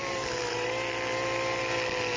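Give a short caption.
Air die grinder running steadily with a coarse cutting bit in the intake bowl of a cast iron small-block Chevy cylinder head, grinding away metal. Its steady whine drifts slightly lower in pitch.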